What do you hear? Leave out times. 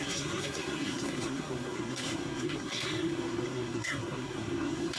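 Food sizzling in a hot pan, stirred with scattered clinks of a metal utensil against the pan, over a steady hum.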